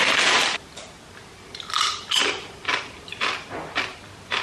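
Crunchy chewing of Doritos tortilla chips, short crisp crunches about two a second, after a loud crackle in the first second.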